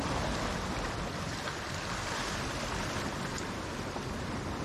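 Sea waves washing against a rocky shore, a steady rush with wind buffeting the microphone.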